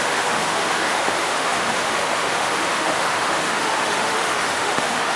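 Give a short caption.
Heavy typhoon rain pouring down steadily with runoff water running, one unbroken hiss of water.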